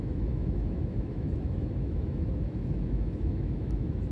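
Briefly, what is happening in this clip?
Steady rumble of an Airbus A320's engines and airflow heard inside the cabin during the approach for landing.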